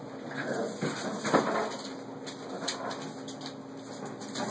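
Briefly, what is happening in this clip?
Four-week-old puppies playing: small high whimpers and grunts, with rustling and scuffling as they tumble on newspaper and towels.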